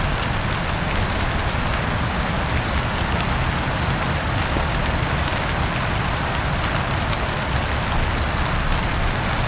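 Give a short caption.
Rain falling on water, a steady hiss with a few sharper drop clicks.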